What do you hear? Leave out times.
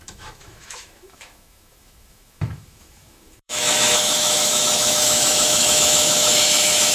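Belt grinder running with a block of wood pressed against its abrasive belt.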